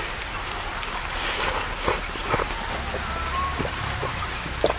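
Steady, high-pitched drone of an insect chorus, with a few faint clicks and taps from handling.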